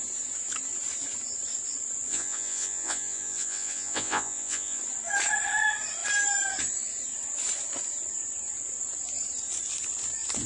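A rooster crowing faintly about halfway through, a call of two parts lasting under two seconds, over a steady high-pitched insect drone. Scattered soft clicks come from jackfruit bulbs being pulled apart and eaten.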